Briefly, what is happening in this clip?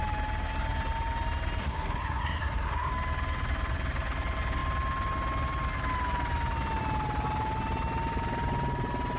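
Eurocopter AS350 B2 A-Star helicopter in flight, heard from inside the cabin: a steady, loud low drone of rotor and turbine.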